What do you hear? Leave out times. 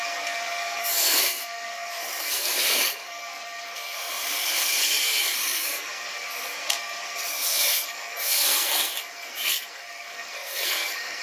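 Wood lathe running with a steady whine while a hand-held turning tool cuts into the spinning wooden blank, giving a continuous hissing scrape.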